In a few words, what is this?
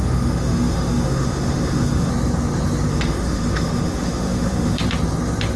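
hermit crab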